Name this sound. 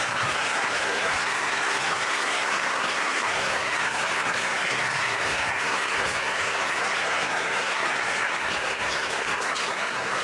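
applause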